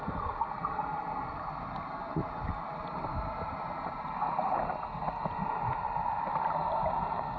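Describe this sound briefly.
Muffled underwater sound picked up by a submerged camera.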